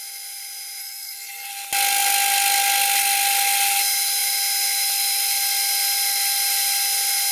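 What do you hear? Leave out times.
Hafco metal lathe running with a steady whine while a boring bar counterbores a 1045 steel sleeve.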